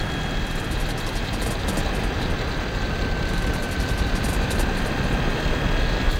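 Steady wind rush buffeting a bike-mounted camera's microphone, with a Honda VFR800's V4 engine running underneath as the motorcycle rides at speed.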